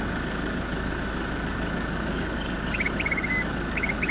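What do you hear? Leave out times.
Vehicle engine idling with a steady low rumble.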